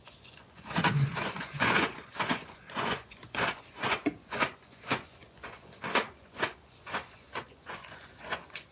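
Chewing a mouthful of crunchy butter-fried honey nut toasted oats: a faint run of crunches, about two a second.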